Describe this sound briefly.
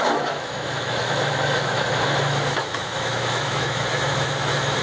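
MB trac 1000 tractor's six-cylinder diesel running steadily, powering a Vimek G30 processor head as it feeds and delimbs a pine stem.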